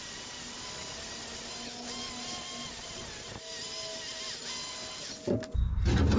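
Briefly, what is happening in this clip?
Handheld grinder running steadily, cleaning up a thick steel patch panel.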